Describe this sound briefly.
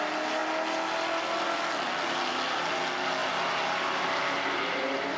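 Two Mopar drag-racing cars launching off the line and accelerating hard down the strip side by side. Their engine notes climb in pitch, fall back and climb again several times as they go through the gears.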